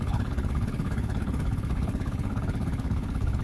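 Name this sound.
boat engine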